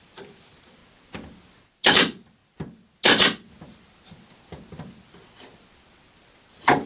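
Pneumatic nail gun firing polymer nails through a wooden batten into a plywood transom: three sharp shots, each a quick double snap. The first two come a little over a second apart, and the third is near the end.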